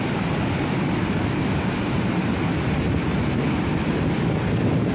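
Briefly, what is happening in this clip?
Loud, steady roar of a large waterfall, heavy river water pouring over a broad rock ledge.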